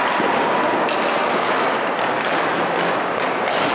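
Ice hockey warmup: several sharp cracks of sticks striking pucks and pucks hitting the boards or net, over a steady loud rink noise.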